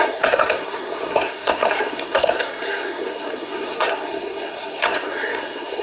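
Computer keyboard keys pressed one at a time, in short irregular runs of two or three strokes with pauses between.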